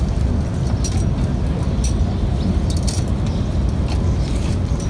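Metal chains and lid of a thurible (incense censer) clinking as it is handled and swung, in short jingles about once a second, over a steady low rumble.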